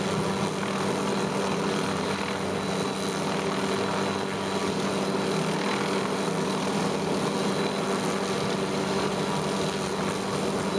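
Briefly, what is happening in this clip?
Hughes 500 helicopter's engine and rotor running steadily while it pulls a stringing line, a constant even drone with no change in pitch.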